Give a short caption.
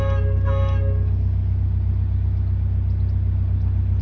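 Narrowboat diesel engine running with a steady low, pulsing rumble.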